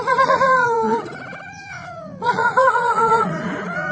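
Young calico cat meowing twice: two long, drawn-out calls with a wavering pitch that sags at the end, the second beginning about halfway through and trailing off.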